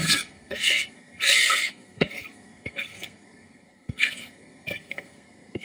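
Spatula scraping thick cornbread batter out of a mixing bowl: three quick scrapes in the first two seconds, the third the longest and loudest, then fainter scrapes and a few light taps.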